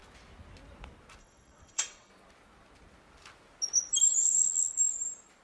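Street ambience in a pedestrian shopping street with faint footstep-like ticks and a sharp click about two seconds in. About four seconds in, a shrill, high-pitched chirping squeal lasts about a second and a half and is the loudest sound.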